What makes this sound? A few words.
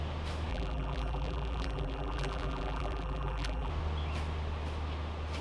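livestock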